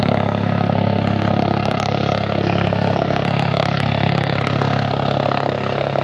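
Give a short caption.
MD 902 Explorer police helicopter, a twin-turbine NOTAR type with no tail rotor, flying low overhead on its approach to land: a steady rotor and turbine noise.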